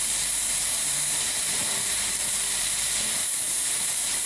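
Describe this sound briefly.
Small oxy-acetylene welding torch flame hissing steadily while fusion-welding a seam in a steel motorcycle fender with filler rod.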